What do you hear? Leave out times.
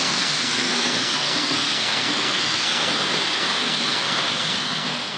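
Tri-ang R.350 Mallard 00-gauge model locomotive running fast with its coaches: a steady rushing noise of motor and wheels on the rails.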